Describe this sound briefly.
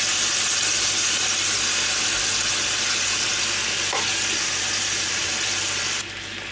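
Marinated beef strips sizzling as they fry in hot oil in a frying pan.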